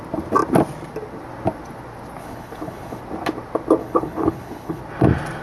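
Scattered light clicks and taps from handling a wire and an XT-60 connector held in a helping-hands clamp during soldering, with one louder knock about four and a half seconds in.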